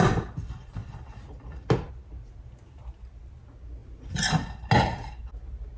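Metal spoon clinking and scraping against a stainless steel skillet while scooping cooked ground turkey out of it. There are a few sharp clinks, the loudest near the start and about five seconds in, with a short scrape just before the last one.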